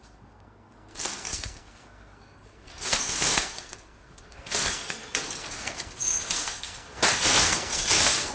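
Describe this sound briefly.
Nested metal shopping carts rattling and clanking as they are yanked against the coin-lock that chains them together, which will not release without a coin. Several short bursts of clatter.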